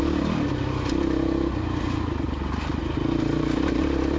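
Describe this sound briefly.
450 dirt bike's engine running on the move, its pitch rising and falling as the throttle opens and closes and the gears change, with scattered short knocks from riding over rough ground.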